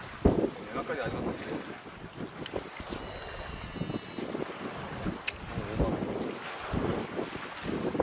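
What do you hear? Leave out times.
Gusty wind rumbling on the microphone.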